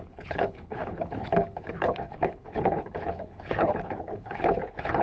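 A spoon stirring and scraping a wet seasoning mix in a stainless steel bowl, in quick, irregular strokes.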